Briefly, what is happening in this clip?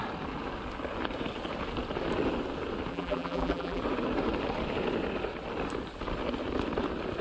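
Mountain bike riding a rough trail: a continuous rushing of tyres rolling over gravel and rock, broken by many small knocks and rattles from the bike.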